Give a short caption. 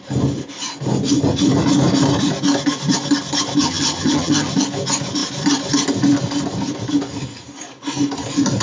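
Sharpening stone of a BECKYRE BY-200R guided-rod knife sharpener rasping back and forth along a kitchen knife's edge in quick, even strokes.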